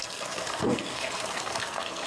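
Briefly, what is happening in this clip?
Tap water running steadily into a concrete laundry tub full of soapy water.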